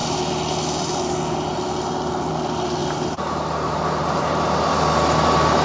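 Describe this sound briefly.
Kubota diesel engine of a homemade crawler-track rotary tiller running steadily under load while it churns a wet rice field. The engine runs smoothly, like a farm tractor.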